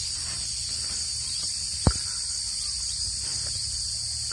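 Steady high-pitched chorus of crickets with a low rumble beneath, and one sharp click about two seconds in.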